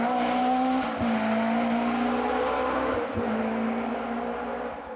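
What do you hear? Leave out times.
Rally car engine at full throttle, its pitch climbing and dropping again and again through gear changes as it runs the stage.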